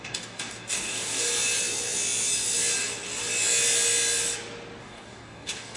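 Small grinding wheel on a band saw blade welder grinding the weld bulge off a steel band saw blade: a steady grinding hiss with a faint motor whine for about three and a half seconds, starting about half a second in. A few light clicks come just before and after it.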